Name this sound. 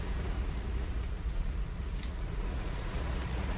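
truck engine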